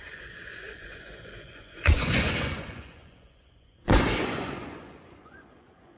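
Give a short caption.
Aerial firework shell being fired: a faint hiss while the fuse burns in the tube.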